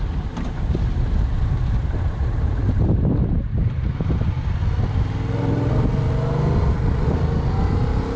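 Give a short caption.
Yamaha MT-07's two-cylinder 700cc engine running under the rider, its revs rising several times as it pulls through the gears and easing off in between.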